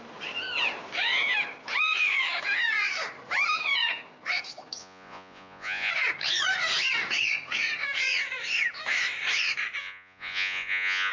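Bottlenose dolphin calls: a rapid run of short squeaks and chirps, each rising then falling in pitch, coming in bursts with brief pauses.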